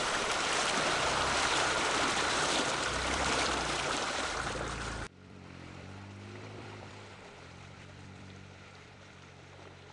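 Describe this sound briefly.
Ford Ranger Raptor pickup ploughing through deep muddy water.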